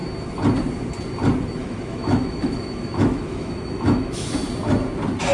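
R188 subway car standing in the station with its doors open: a steady rumble with a soft regular thump a little more than once a second. About four seconds in comes a short burst of air hiss, and just before the end the first tone of the door-closing chime sounds.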